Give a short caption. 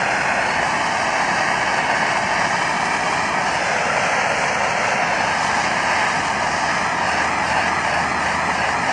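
Handheld gas soldering torch burning steadily, its flame heating a copper pipe to soldering temperature while solder is fed to the joint.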